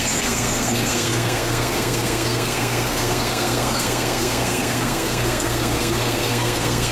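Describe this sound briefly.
Aquarium water bubbling and trickling from the aeration and filters of rows of fish tanks, a steady even wash of water noise over a constant low hum.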